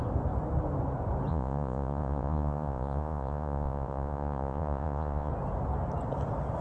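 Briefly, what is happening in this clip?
Footsteps of someone walking over pavement and dirt, heard as faint ticks over a steady low rumble of outdoor noise.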